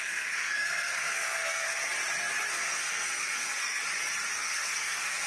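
Enclosed automatic machine tool running: a steady, loud hiss and whir, with cutting fluid spraying inside the guard. A brief low thump comes right at the start.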